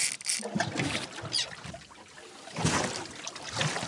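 Water lapping and sloshing against a boat's hull, coming and going and louder near the end.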